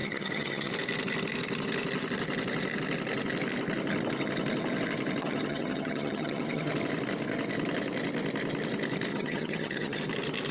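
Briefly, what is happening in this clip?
Model Stirling engine running fast, a steady rapid clatter from its piston and spinning flywheels, driving a belt-driven Wilesco model hacksaw that saws through a toothpick.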